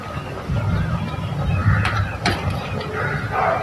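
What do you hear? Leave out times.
A pot of broth at a rolling boil, bubbling faintly with an uneven low rumble and a few sharp clicks. Faint bird calls come in now and then.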